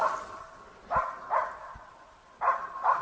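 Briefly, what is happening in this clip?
A hunting laika barking repeatedly: about a dozen short, sharp barks, singly and in quick pairs.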